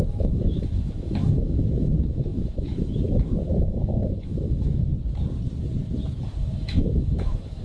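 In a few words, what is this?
wind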